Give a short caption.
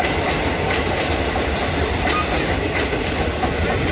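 Passenger coaches of an express train running past at speed: a steady rumble of steel wheels on rail, dense with clicking from the wheels over the track, and a thin high whine from the wheels at times.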